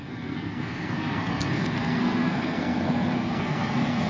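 Kubota diesel tractor engine running as the tractor approaches, growing steadily louder, with a steady hum settling in about halfway through.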